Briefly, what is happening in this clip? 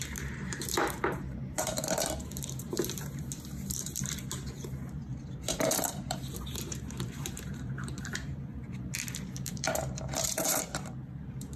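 Smoothed tumbled stones being dropped by hand into a rock tumbler barrel, clacking against the stones already inside. Irregular single clacks, with a few quick rattling clusters as several stones go in together, as the barrel is loaded for the pre-polish stage.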